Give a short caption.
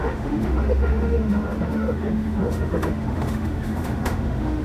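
Steady low drone of a coach's engine heard from inside the cabin while the bus moves slowly, with faint voices in the background.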